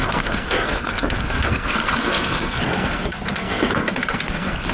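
Mountain bike rolling over rough trail, with many irregular clicks and rattles from the bike over a low rolling rumble.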